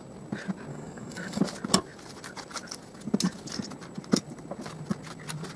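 Scattered light clicks, taps and rustles of hand work: small plywood jaw pieces being fitted against a silicone gun's rod and a small bar clamp being set on them.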